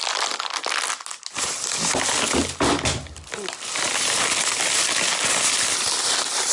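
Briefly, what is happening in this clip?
Plastic bags crinkling and rustling as they are handled, with mixed nuts being shaken about in a zip-top bag.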